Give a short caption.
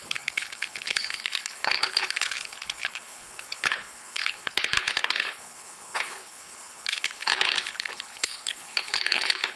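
Plastic Rubik's cube pieces clicking and clattering as the cube's layers are turned and pieces are popped out and set down on a hard tabletop. Irregular sharp clicks.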